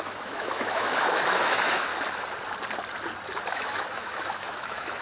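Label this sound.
waves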